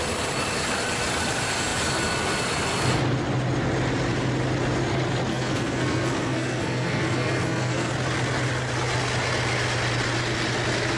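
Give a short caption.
Tracked tanks driving past at close range: a loud, steady low engine drone with rumble from the tracks.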